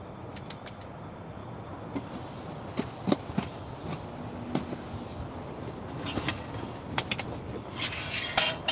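Close-up handling of folding metal camp gear. First a few sharp metal clinks as a small metal stand is folded, then a paper towel rubbing across a tabletop with light knocks. Near the end the metal legs of a small folding camp table click and clatter as it is folded flat.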